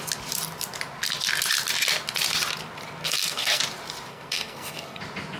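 Foil wrapper of a Pokémon Celebrations booster pack being torn open and crinkled by hand: a run of sharp crackles and crinkles that dies away about four and a half seconds in.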